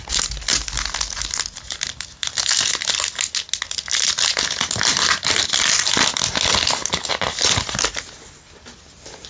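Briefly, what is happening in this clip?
Foil wrapper of a Yu-Gi-Oh! Maximum Gold booster pack crinkling and crackling as it is handled and torn open by hand.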